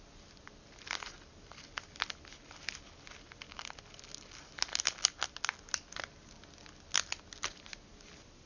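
Thin plastic packet of salted cherry blossoms crinkling and crackling as fingers pull it open, in irregular clusters of sharp crackles, the busiest about halfway through.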